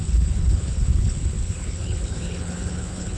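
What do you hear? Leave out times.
Roadside outdoor ambience: a steady high insect buzz, gusts of low wind rumble on the microphone, and a few faint bird chirps.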